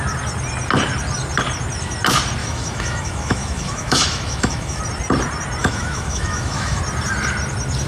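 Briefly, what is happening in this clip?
Sharp knocks of a hand tool striking wood at the base of a tree, about eighteen blows in two runs: a few spaced-out blows.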